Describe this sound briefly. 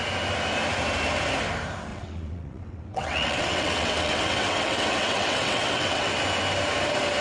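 Aicok 300 W electric hand mixer's motor running with its beaters spinning in the air, a steady whine.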